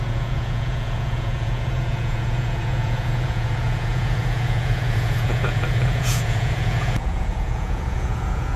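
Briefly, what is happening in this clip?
Semi truck's diesel engine running, heard from inside the cab as a steady low rumble.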